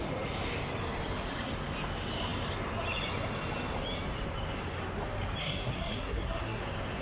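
Outdoor ambience: a steady low rumble with a few short bird chirps now and then.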